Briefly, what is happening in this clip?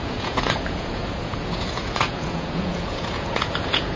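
Mora carving knife making small paring cuts on a piece of hazel, the blade snicking through the wood in a few short, sharp clicks at irregular intervals over near silence.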